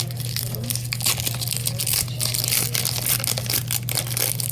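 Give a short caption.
Foil wrapper of a Pokémon booster pack crinkling and being torn open by hand: a run of sharp, irregular crackles.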